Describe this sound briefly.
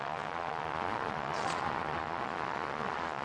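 Steady outdoor background noise, an even rush with no distinct events.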